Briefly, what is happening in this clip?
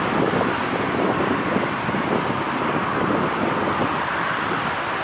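Jet engines of a Boeing 737 airliner taxiing on the airfield: a steady rushing hum that eases slightly.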